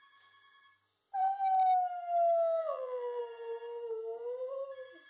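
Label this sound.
dog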